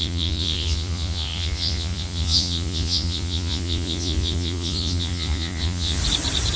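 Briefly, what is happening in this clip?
Outdoor forest ambience of insects and birds.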